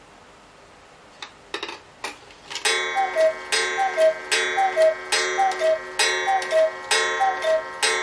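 German 8-day mechanical cuckoo clock striking nine. The strike train releases with a few clicks, then a run of two-note cuckoo calls from the bellows follows about every 0.8 s. Each call opens with a sharp strike that rings on underneath.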